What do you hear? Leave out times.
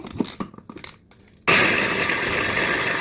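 Onion pieces clicking and rustling into the plastic bowl of an electric hand blender's chopper attachment.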